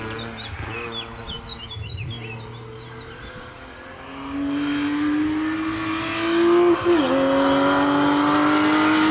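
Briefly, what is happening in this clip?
BMW E36 320i rally car's 2.0-litre straight-six engine revving hard, its pitch climbing and dropping again and again through the gear changes, with a couple of short high squeals.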